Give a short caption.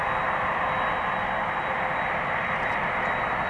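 Jet engines of a Japan Airlines Boeing 767 running at low power as it rolls slowly on the runway.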